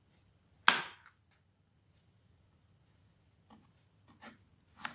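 Kitchen knife cutting baby corn on a plastic cutting board: one sharp knock of the blade hitting the board about a second in, then several softer knocks near the end.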